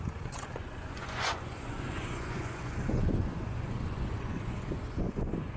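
Yamaha NMAX scooter riding slowly: a steady low engine and road rumble with wind on the microphone, and one sharp click about one and a half seconds in.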